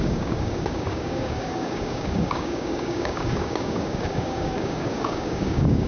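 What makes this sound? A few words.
tennis ball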